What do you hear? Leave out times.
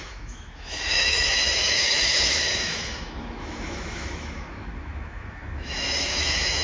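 A woman's paced breathing during Pilates teaser roll-ups.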